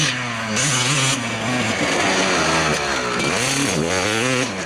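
Motocross dirt bike engine revving up and down repeatedly as the rider works the throttle around the track, passing close by about four seconds in.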